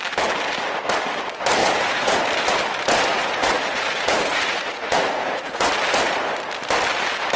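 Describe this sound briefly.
Fireworks display: a dense, unbroken barrage of launches, bangs and crackling bursts.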